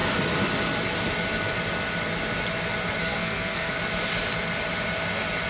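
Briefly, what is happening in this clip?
Frisco 1630, a 2-10-0 steam locomotive, standing with a steady hiss of escaping steam and a steady high whine from its running machinery.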